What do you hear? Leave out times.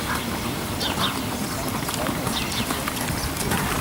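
Dressage horse trotting on sand arena footing: faint, soft hoofbeats over open-air background noise.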